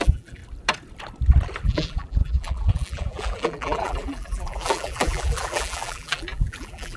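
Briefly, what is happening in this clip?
Water slapping and splashing at the side of a small boat in choppy sea.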